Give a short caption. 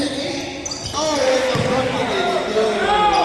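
Basketball game in a gym: the ball bouncing on the hardwood floor, sneakers squeaking, and players and spectators calling out, echoing through the hall.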